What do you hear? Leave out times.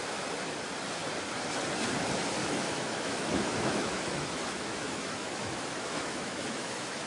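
Sea surf washing against a rocky shore, a steady rush that swells and eases, with some wind buffeting the microphone.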